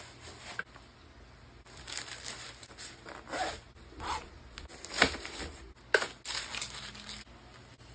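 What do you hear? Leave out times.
Handling noise of packing a suitcase: rustling of clothes and nylon packing bags, with scattered sharp knocks.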